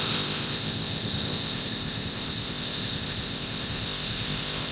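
Water boiling hard around a submerged power resistor in a small metal container: a steady hiss of steam escaping.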